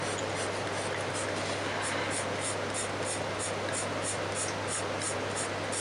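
Caran d'Ache Luminance coloured pencil stroking on drawing paper, laying down fur with short strokes. The scratching is faint and settles into a regular rhythm of about three strokes a second from about two seconds in.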